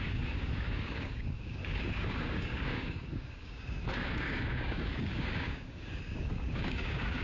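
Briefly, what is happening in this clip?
Mountain bike ridden fast over dirt trail: continuous tyre rumble on dirt and wind buffeting the microphone, dropping away briefly several times.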